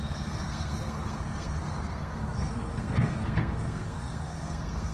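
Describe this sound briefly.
Twin 80 mm electric ducted fans of a Freewing F-14 Tomcat RC jet whining in flight.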